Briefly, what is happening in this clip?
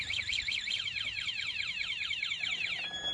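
An electric scooter's anti-theft alarm set off by the scooter being knocked over.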